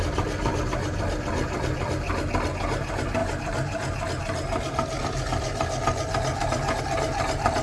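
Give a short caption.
Motor-driven meat grinder running steadily while crushing Orbeez water beads through its cutting plate.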